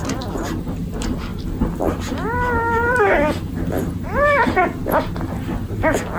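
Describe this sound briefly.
Newborn Great Dane puppies nursing, with small wet smacking clicks throughout.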